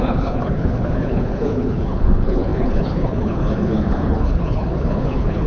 Linz, Österreich - altstadt
Altstadt nachts, Linz